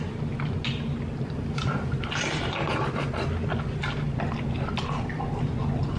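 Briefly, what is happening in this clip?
Close-miked chewing and biting of a fried queso birria taco, with small wet mouth clicks throughout.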